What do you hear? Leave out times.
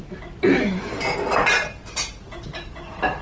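Kitchen utensils clinking and scraping against a glass mixing bowl and dishes.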